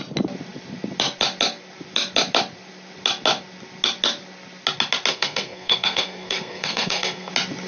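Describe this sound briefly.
A steel wood chisel being struck in quick bursts of sharp, clinking blows, chopping a pocket out of a hardwood slab.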